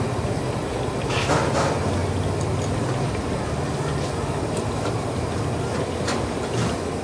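Battered bananas deep-frying in a wide wok of hot oil, a steady sizzle, with metal tongs clinking against the wok a few times.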